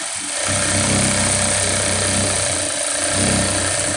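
Single-needle industrial sewing machine running at a steady speed, stitching a row through the padded cap brim. A low motor hum joins about half a second in, and the machine stops at the end.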